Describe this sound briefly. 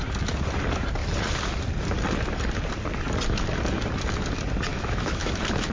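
Mountain bike ridden fast down a rough dirt forest singletrack: tyres rumbling over dirt and roots, with constant rattling clicks and clunks from the chain and frame, over wind rumble on the camera's microphone.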